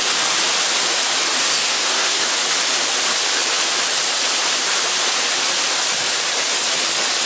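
Small waterfall pouring into a rock pool: a steady, even rush of water.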